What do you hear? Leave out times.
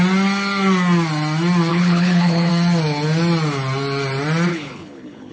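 Two-stroke chainsaw cutting wood, its engine revving high and sagging under load over and over.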